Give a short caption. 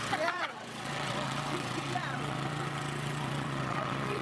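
A small engine running with a steady hum, with people's voices and calls from the crowd over it.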